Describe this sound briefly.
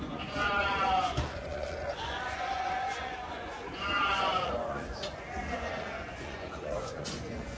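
Penned sheep bleating: several long, quavering bleats, one after another.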